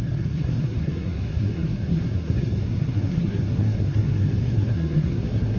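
Airliner cabin noise during landing: a steady, loud low rumble of the jet engines and airflow, heard from a window seat near the wing as the plane comes down over the runway.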